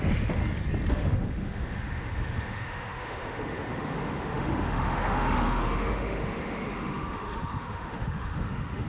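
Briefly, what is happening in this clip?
Street noise heard from a moving bicycle: wind rushing over the microphone and motor traffic going by.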